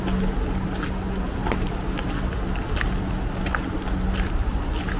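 Rain falling in woodland, with scattered drops tapping on an umbrella. One louder, sharp drop lands about one and a half seconds in, and another about three and a half seconds in.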